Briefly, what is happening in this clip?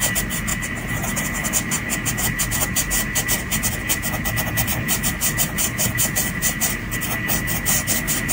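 Coloured pencil shading on paper.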